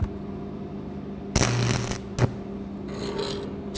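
Stick-welding arc from an E6013 electrode crackling for well under a second as a quick tack weld is struck on steel plate, with a short sharp pop just after it ends. A steady hum runs underneath.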